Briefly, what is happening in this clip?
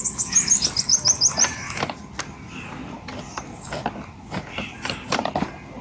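A bird singing in the background, three runs of quick repeated high chirps, over scattered light clicks and taps of metal engine parts being handled.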